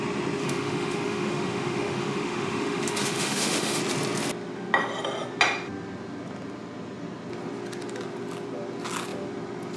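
Kitchen handling sounds over a steady low hum: two sharp knocks of a ceramic plate being set on a stone counter about five seconds in. Then a few lighter clinks of a knife against the plate as pesto is spread on toast.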